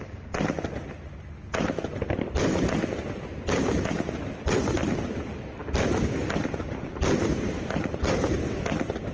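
36-shot 500 g consumer firework cake firing shell after shell: sharp bangs about one a second, each shell breaking with a loud report and a fading crackly rumble.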